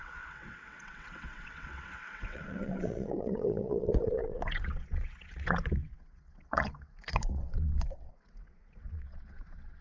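Muffled underwater hum with a steady high tone that cuts off about three seconds in as the camera rises to the surface, followed by a rush of water and then a series of sharp splashes and slaps of small waves against the camera at the sea surface.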